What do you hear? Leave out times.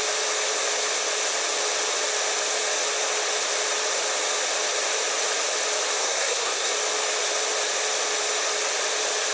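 Steady white noise of the kind played to calm a crying baby.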